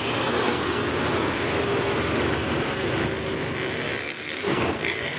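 Steady traffic noise from a jam of trucks, cars and motorcycles running their engines on a wet hill road.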